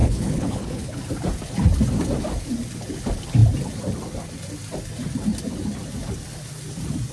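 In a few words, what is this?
wind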